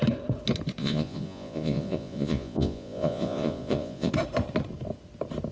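Irregular small clicks and taps of plastic and metal as fingers handle a toy truck's plastic chassis and work a thin metal rod into it, the sharpest click about two and a half seconds in.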